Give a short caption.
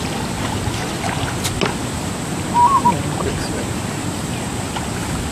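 A bird calling.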